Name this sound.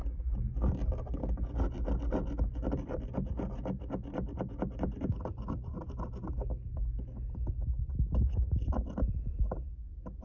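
scraping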